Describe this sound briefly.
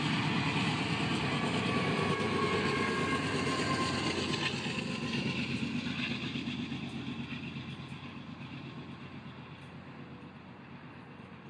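Double-stack intermodal well cars of a freight train rolling past at speed: a steady rumble of wheels on rail with faint high squealing tones.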